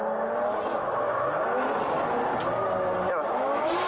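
Two drift cars sliding in close tandem, weaving left and right, with tyres squealing and skidding. Their engines rise and fall in pitch as the throttle comes on and off.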